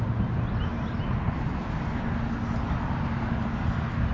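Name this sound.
traffic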